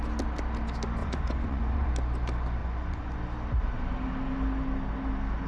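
Computer keyboard typing, a few scattered keystroke clicks over a steady low rumble and hum; the hum's pitch shifts about three and a half seconds in, with a single thump.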